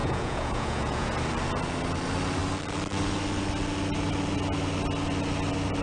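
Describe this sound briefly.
Powered parachute's engine and propeller running steadily in flight.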